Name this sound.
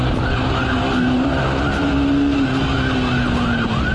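police siren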